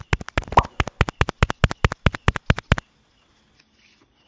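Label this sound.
paper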